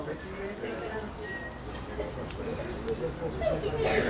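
Pork roasting on metal spits over a grill fire, sizzling, with a few sharp clicks and low background chatter.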